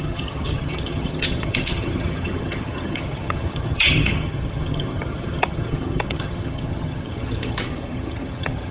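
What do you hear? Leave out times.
A baby macaque chewing crisp plant food.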